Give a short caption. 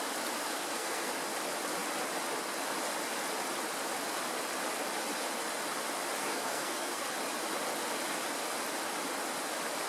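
Shallow mountain stream running fast over rocks in small riffles: a steady, even rush of water.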